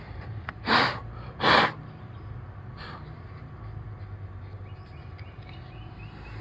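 Two short puffs of breath close to the microphone, about a second apart, with a fainter third one shortly after, over a faint steady low hum.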